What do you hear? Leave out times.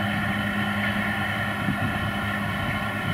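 Two John Deere tractors' diesel engines running under load in a field, one ploughing and one drilling, as a steady distant drone.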